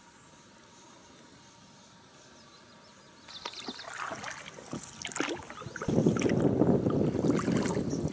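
Water splashing and sloshing close to a small boat on a river. It starts about three seconds in, grows louder and busier, and cuts off abruptly at the end.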